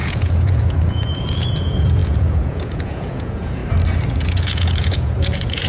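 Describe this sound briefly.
Crinkling and crackling of a thin plastic protective film being handled and lifted off a phone replacement screen.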